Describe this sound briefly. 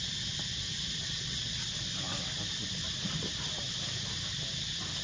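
Steady insect chorus, a constant high buzz.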